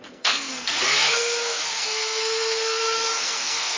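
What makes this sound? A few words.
cutting torch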